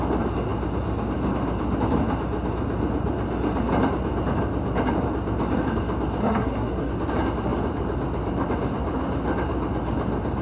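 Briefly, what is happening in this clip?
Echigo Tokimeki Railway ET122 diesel railcar under way: its diesel engine running steadily, with rolling noise from the wheels on the rails.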